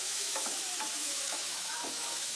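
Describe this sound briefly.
Chopped capsicum, tomatoes and green chillies sizzling in hot ghee in a stone-coated kadhai, with a steady hiss.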